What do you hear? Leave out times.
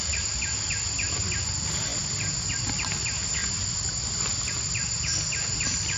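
A steady, high insect drone.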